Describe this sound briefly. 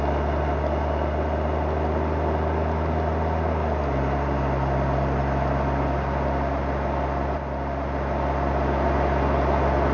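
Mercedes-AMG CLS 53's turbocharged 3.0-litre inline-six running at a steady cruise over tyre and road noise.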